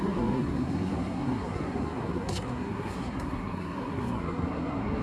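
Steady rumble of road traffic, with a couple of faint clicks about halfway through.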